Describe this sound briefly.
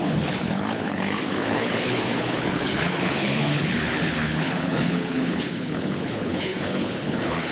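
A pack of racing ATV engines running together, their pitch rising and falling as the riders work the throttles.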